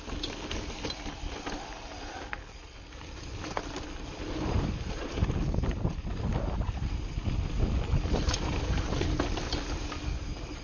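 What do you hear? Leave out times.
Downhill mountain bike running fast over a dirt and rock trail: rumbling wind buffeting on the bike-mounted microphone, with tyres crunching over gravel and the chain and frame rattling and knocking over bumps.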